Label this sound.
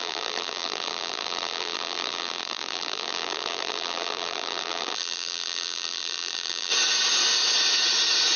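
steam locomotive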